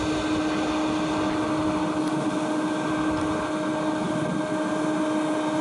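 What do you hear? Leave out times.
Jet airliner engines running at idle close by: a steady hum with a constant whine over it, unchanging in pitch and level.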